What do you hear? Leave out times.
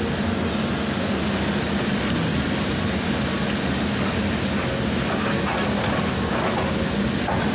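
CAT 320D hydraulic excavator's diesel engine running steadily under load, with sharp knocks and clanks scattered through, from the bucket striking and scraping rock as it digs into the rocky slope.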